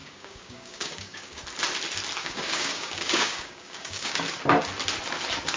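Plastic packaging bag crinkling and rustling as it is handled and opened, an uneven run of crackles with the loudest near three and four and a half seconds in.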